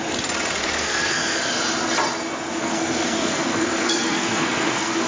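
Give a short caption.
Loud, continuous din of running machinery in an auto-parts factory: a dense noise with several steady hums and whines layered through it.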